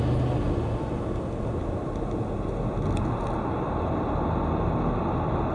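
Steady road and engine rumble inside a car cruising at about 80 km/h, picked up by a dashcam microphone. The higher hiss thins out a little past halfway as the car enters a road tunnel.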